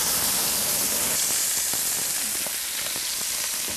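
Smashed minced-beef burger patties frying in rendered bacon fat on a hot cast iron pan: a steady high sizzling hiss with scattered small crackles, the sign of a pan hot enough to sear a crust.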